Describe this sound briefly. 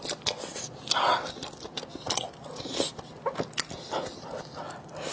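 Close-miked eating sounds: sticky, wet chewing and biting of a sauce-covered pork large-intestine sausage stuffed with pig brain, with scattered mouth clicks.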